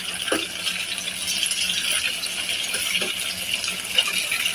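Egg omelettes frying in shallow hot oil in a metal pan, a steady sizzling hiss with a few faint clicks from a metal spatula. The eggs are still cooking, not yet crisp.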